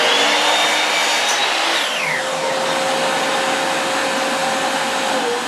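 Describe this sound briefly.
Shop vacuum switches on and runs steadily.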